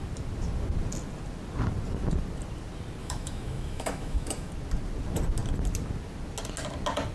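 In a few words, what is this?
phone handling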